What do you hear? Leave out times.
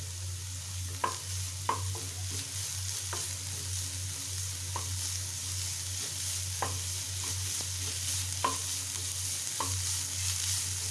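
Chopped mixed vegetables sizzling in hot oil in a non-stick kadai while a spatula stirs and tosses them, with irregular scraping clicks of the spatula against the pan. A steady low hum runs beneath.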